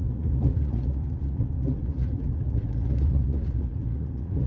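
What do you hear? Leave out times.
A moving car's engine and road rumble heard from inside the cabin, low-pitched and steady.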